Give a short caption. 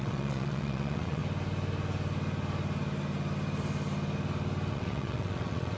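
John Deere X580 garden tractor's V-twin engine idling steadily.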